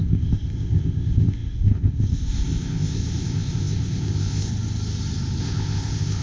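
Wind buffeting the microphone over a passing intermodal train. About one and a half seconds in, this gives way to the steady low drone of CSX diesel locomotives passing close below, with a hiss over it.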